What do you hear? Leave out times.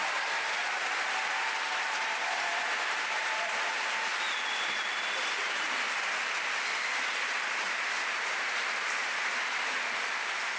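Concert audience applauding after the choir's final chord, steady and even.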